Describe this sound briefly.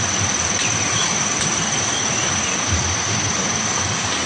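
Outdoor ambience dominated by a steady, high-pitched insect drone.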